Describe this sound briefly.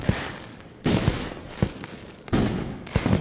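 Aerial fireworks display.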